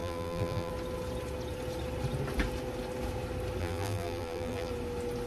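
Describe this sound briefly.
A piece of chicken frying in hot oil at about 300 degrees, bubbling steadily, with a steady hum underneath.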